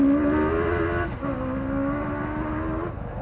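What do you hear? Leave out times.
Radical SR8 sports-racing car's engine revving hard and pulling away.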